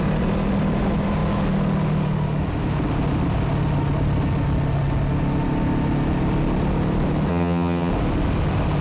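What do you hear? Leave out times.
Honda CB500F's parallel-twin engine running at steady road speed over wind noise.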